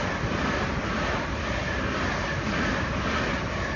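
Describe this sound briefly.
Two coupled Class 379 electric multiple units running through the station at speed: a loud rush of wheels on rail with a fast, regular beat.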